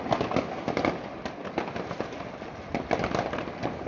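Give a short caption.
Many fireworks and firecrackers going off across a city, near and far: a continuous crackle of bangs and pops.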